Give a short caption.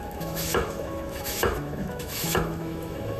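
Kitchen knife slicing an apple on a wooden cutting board.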